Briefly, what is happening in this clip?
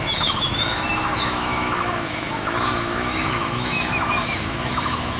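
Forest ambience: a steady high-pitched insect drone with scattered bird chirps, over a lower wavering hum.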